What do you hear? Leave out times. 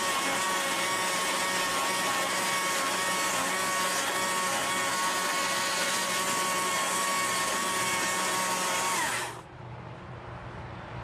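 A handheld power carving tool spinning up and running at full speed on wood, rounding and blending the carving, with a steady high whine.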